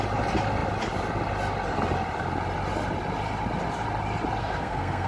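Diesel engine of a Hino dump truck running steadily under load as the truck creeps forward through soft mud.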